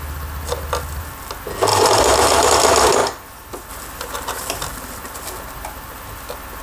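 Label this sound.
sewing machine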